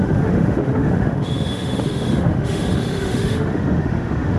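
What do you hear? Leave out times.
Road traffic heard from a moving vehicle.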